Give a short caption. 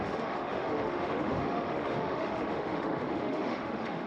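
Pickup truck with a Sno Power front plow driving and pushing heavy, slushy snow, heard from a camera on the hood as a loud rushing noise.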